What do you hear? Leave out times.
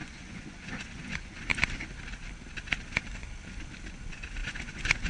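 Bicycle riding noise: steady low tyre rumble and wind on the microphone.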